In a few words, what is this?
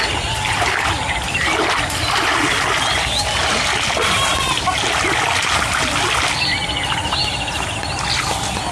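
fish splashing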